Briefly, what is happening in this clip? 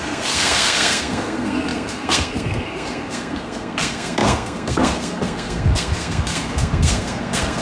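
Handling noise of a camera being picked up and carried through a workshop.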